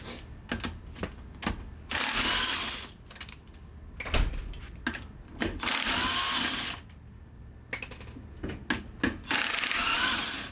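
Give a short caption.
Cordless impact wrench hammering the lug nuts off a car wheel.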